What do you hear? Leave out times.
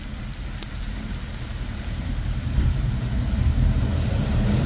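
Chiltern Railways Class 68 diesel-electric locomotive 68013 approaching and passing through the station at speed.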